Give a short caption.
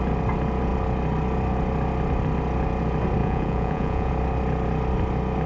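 Small gas engine of a hydraulic log splitter running steadily while logs are split.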